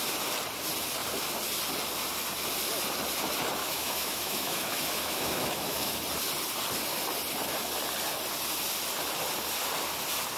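Steady rushing and splashing of a boat's bow wave as the hull cuts through the sea at speed.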